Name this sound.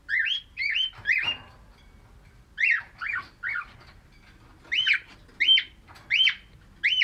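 parrot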